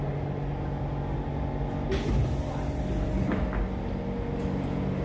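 SMRT C651 train's passenger doors sliding open with a sudden sharp hiss of air a little over one and a half seconds in, followed by a knock or two as they finish opening, over the steady hum of the stopped train.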